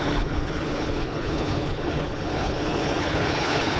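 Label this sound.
airplane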